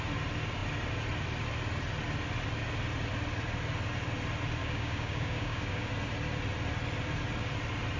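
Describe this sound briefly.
Caterpillar 966G wheel loader's diesel engine running steadily as the loader drives along the road, heard from inside the cab.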